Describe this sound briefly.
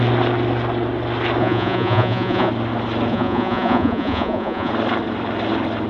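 AgustaWestland AW159 Wildcat helicopter flying low, its rotor and engine sound growing steadily louder as it approaches.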